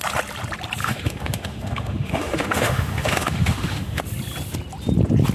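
A hooked fish splashing at the water's surface as it is reeled in and landed, with irregular splashes and knocks.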